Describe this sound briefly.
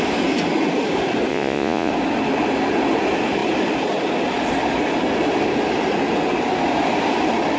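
Passenger coaches of a departing train rolling past along the platform: a steady rumble of wheels on the rails that grows gradually louder.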